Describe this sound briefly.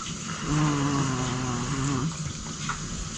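White Shiba Inu eating from a stainless steel bowl, with chewing and a few short clicks of its mouth against the metal.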